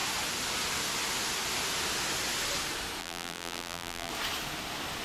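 Waterfall plunging into its pool: a steady, loud rush of falling water.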